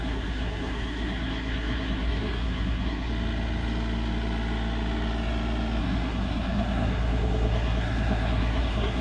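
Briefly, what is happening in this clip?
John Deere compact utility tractor's diesel engine running steadily as the front loader carries a barrel of dirt, getting a little louder as the tractor comes closer.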